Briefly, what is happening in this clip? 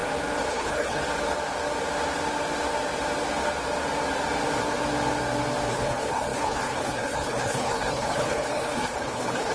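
Small 5 kW water turbine and generator set running steadily: a loud, even machine hum with several steady whining tones over the rush and splash of water.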